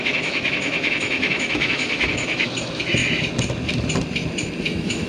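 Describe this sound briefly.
OO-gauge model GWR 16XX pannier tank with a LokSound 5 DCC sound decoder, playing steam locomotive running sounds through its onboard speaker, together with the model's running noise.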